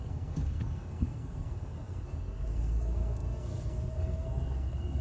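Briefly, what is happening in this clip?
Car cabin noise while driving on a paved road.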